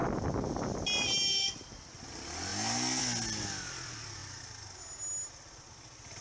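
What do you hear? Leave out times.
Motorcycle on the road heard through a helmet camera.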